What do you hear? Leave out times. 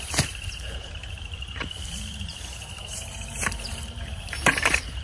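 A faint, high-pitched animal trill that holds a steady pitch and drifts slowly upward, with four soft clicks.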